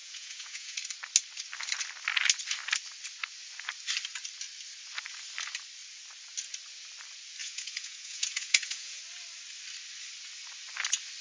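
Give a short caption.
Scattered clicks, clinks and short rattles of a portable car fridge and its tie-down straps being handled and unstrapped, sounding thin with the bass cut away.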